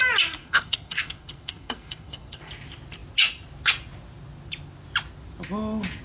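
Baby monkey crying: high, arching squeals at the start, then a run of short, sharp squeaks and clicks. The two loudest come a little past halfway.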